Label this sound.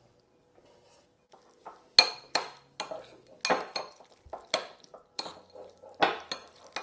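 spoon stirring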